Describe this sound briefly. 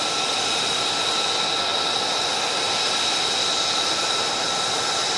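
F-35 Lightning II jet engine idling on the ground: a steady rush with an even, high-pitched whine over it.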